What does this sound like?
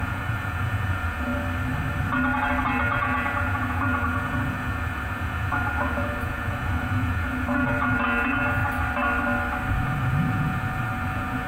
Soundscapes > Urban
AMBUrbn-Contact Mic Cell Phone Tower SoAM Sound of Solid and Gaseous Pt 1
contact, phone, technica, telephone